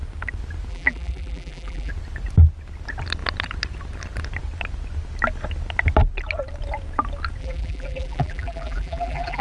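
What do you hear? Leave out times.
Water heard through a submerged camera.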